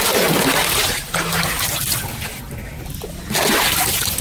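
Muddy floodwater splashing and sloshing in a shallow drain. One splash comes right at the start and runs about a second, and a shorter one comes about three and a half seconds in.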